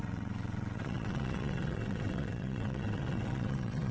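Small engine of a walk-behind vibratory road roller running steadily, turning louder and rougher about a second in.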